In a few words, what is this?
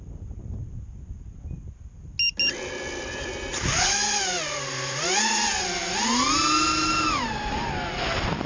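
quadcopter drone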